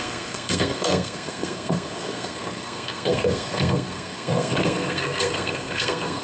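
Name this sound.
lug wrench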